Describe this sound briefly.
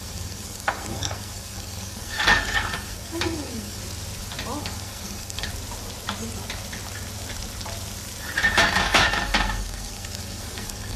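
Shredded cabbage and onions cooking in butter and bouillon in a copper sauté pan, sizzling steadily while a wooden spoon stirs and scrapes the pan.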